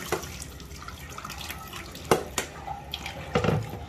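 Tap water pouring through grated potato in a mesh strainer into a stainless steel sink stops within the first half-second, leaving water dripping from the strainer into the sink, with two sharper clicks, one past the middle and one near the end.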